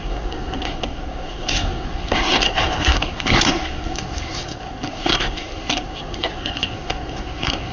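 Scattered metallic clicks and clanks of a tool and bolts being handled against steel while bolts are undone on a mini excavator's blade ram guard. The loudest clank comes about three seconds in.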